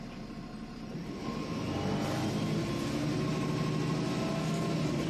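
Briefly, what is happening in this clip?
Inside a MAN 18.240LF single-deck bus.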